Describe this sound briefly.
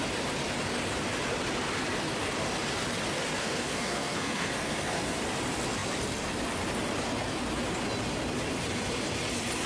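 Wheels of a loaded rail train's flatcars rolling past on the track: a loud, steady rumble of steel wheels on rail, with a few faint high steady tones over it.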